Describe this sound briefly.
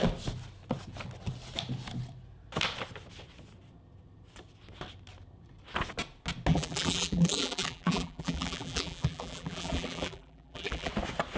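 Cardboard box being unpacked by hand: tape tearing, cardboard flaps scraping and rustling, and plastic wrapping crinkling as the packed machine with its foam end blocks is lifted out, in irregular bursts with a few short quiet gaps.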